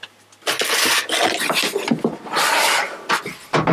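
A cardboard gift box being opened and the paper inside rustling, starting about a second in, with a few small clicks among the rustling.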